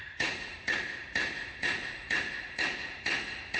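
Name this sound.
hammer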